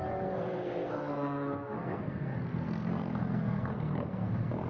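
Motor vehicle engines passing close by on a road. One engine's pitch falls as it goes past over the first two seconds, then a steady lower engine hum follows.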